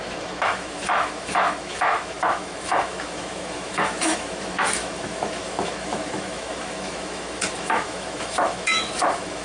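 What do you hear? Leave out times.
Chef's knife chopping soft zucchini flesh on a wooden cutting board.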